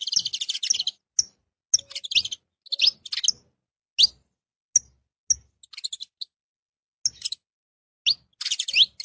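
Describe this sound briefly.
Saffron finch (canário-da-terra) chirping: short, high, sharp notes, some single and some in quick runs, with a few denser bursts of rapid chirps.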